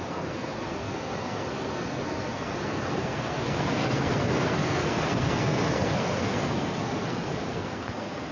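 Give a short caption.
Ocean surf.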